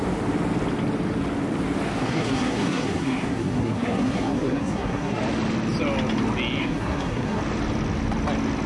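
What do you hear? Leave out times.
Wind buffeting the microphone and water rushing past the hull of a sailboat under way, over a steady low hum.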